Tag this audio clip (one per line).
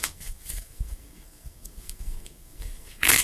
tearing
ripping
fabric